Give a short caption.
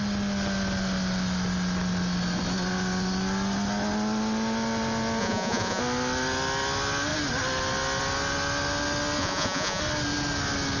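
Racing motorcycle's engine at high revs, heard from a camera on its fairing with heavy wind rush.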